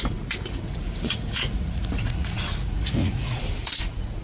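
Iron tongs clinking and scraping against scraps of metal: a handful of sharp metallic clinks, the loudest near the end.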